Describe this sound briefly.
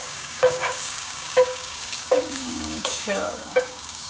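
Vegetables sizzling in a hot pan as they are stirred, with a few loud knocks of a utensil against the pan.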